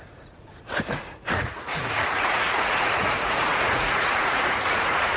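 Studio audience applause: a few separate claps at first, swelling into dense, steady applause about one and a half seconds in.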